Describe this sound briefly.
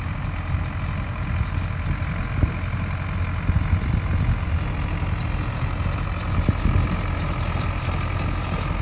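Belarus MTZ tractor's diesel engine running under load while it pulls a round baler through windrowed hay, with the baler's mechanical clatter on top. It grows gradually louder as the machine comes closer.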